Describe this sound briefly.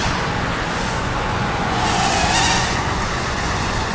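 Whine of a Phoenix Flight Gear 110 mm micro quadcopter's 8 mm 0820-15 motors flying overhead, a thin insect-like buzz whose pitch wavers with the throttle.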